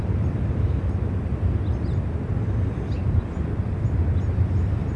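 Steady low rumble of coastal wind buffeting the microphone, with small birds giving a scattered series of faint, short, high chirps.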